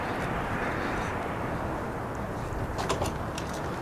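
Steady outdoor background noise of distant road traffic, with a few faint clicks about three seconds in.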